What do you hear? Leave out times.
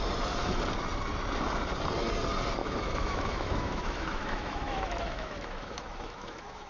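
Sur-Ron electric dirt bike being ridden: the electric motor's whine rises and falls with the throttle over a low rumble of wind and ground noise.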